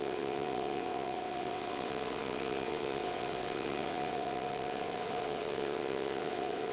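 Ice plant machinery running: a loud, steady mechanical hum with several held tones over it.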